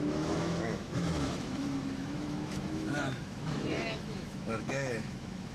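Indistinct talking over the steady low hum of a motor vehicle, with a louder low swell of vehicle noise about a second in.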